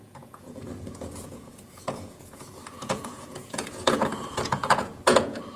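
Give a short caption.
Screwdriver turning a screw into the sheet-metal mounting of a furnace limit switch: irregular scraping, clicking and tool-on-metal handling as the screw is driven home.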